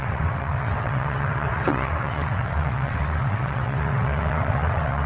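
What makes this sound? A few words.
background noise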